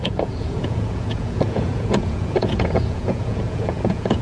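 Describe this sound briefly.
Adjustable wrench clicking and knocking against a tight screw and its metal mount under a car's dashboard, in irregular sharp clicks as the wrench is refitted and turned, over a low steady hum.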